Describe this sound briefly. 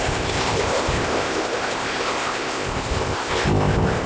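Lake Superior waves washing up onto a pebble beach.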